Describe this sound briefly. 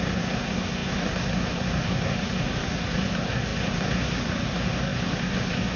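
Yamaha PowerStroke 3100 pressure washer's petrol engine running steadily.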